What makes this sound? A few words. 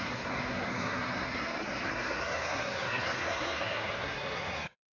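powered parachute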